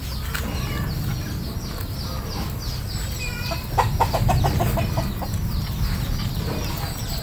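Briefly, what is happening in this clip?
A mother dog and her puppies eating together from a metal bowl: chewing and lapping with quick runs of clicks as food and teeth hit the bowl.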